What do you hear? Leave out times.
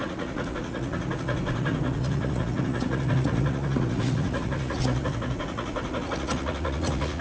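An Aussiedoodle panting steadily while being groomed, with many short, sharp snips of grooming scissors trimming the hair around its paws, over a steady low hum.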